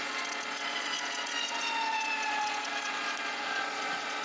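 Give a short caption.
Adjustable wrench clicking and scraping on the bolts and nuts of an aluminium pole bracket as they are tightened onto a steel pipe.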